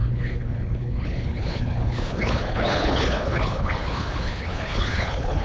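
Brushless electric motor of a Losi Baja Rey 1/10-scale 4WD RC truck whining in repeated rising-and-falling sweeps as it speeds up and slows, with its tyres scattering gravel, over a low rumble throughout. The whines begin about one and a half seconds in.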